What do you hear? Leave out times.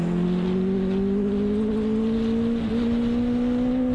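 Benelli TNT 600i's 600 cc inline-four engine pulling under steady acceleration while the bike is ridden, its pitch rising slowly.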